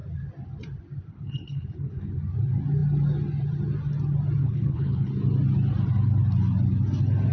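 A motor vehicle's engine running with a low, steady hum that grows louder about two and a half seconds in.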